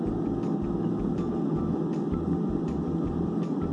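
A steady background hum like a running machine, with a few faint light ticks.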